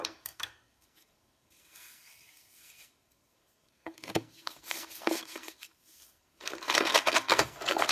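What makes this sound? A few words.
shaken container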